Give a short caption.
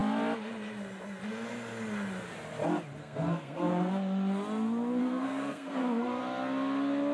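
Historic Ford Escort rally cars driven hard at full throttle. The engine note climbs and drops again and again through gear changes and short lifts off the throttle.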